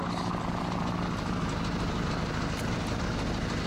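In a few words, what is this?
boat engine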